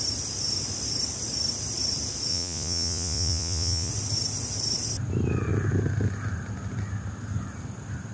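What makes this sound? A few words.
insects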